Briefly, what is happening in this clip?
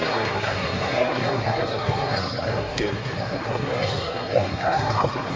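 Ambience of a basketball game in a large gym: a basketball bouncing on the hardwood court and a few sneaker squeaks under steady chatter from spectators and players.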